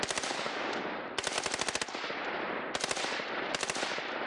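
AR-15 semi-automatic rifle bump-fired from the hip by belt-loop method, its recoil making it fire in rapid full-auto-like bursts. About five short bursts of roughly three to eight shots, the longest about one and a half seconds in, each shot ringing out with a long echo.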